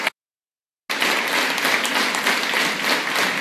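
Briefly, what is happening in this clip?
Large audience giving a standing ovation.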